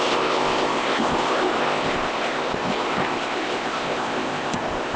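Fast, shallow mountain river rushing over rocks and riffles: a steady wash of running water.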